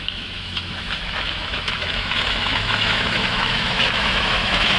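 Suzuki Jimny JB43's four-cylinder petrol engine running as the 4x4 drives through a wet, slushy puddle. The engine note is mixed with a crackling hiss from the tyres in water and slush, and there is a sharp click just after the start. The sound grows gradually louder as the vehicle approaches.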